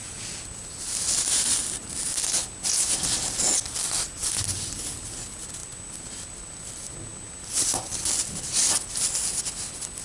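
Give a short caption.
Rustling and scraping handling noise in bursts.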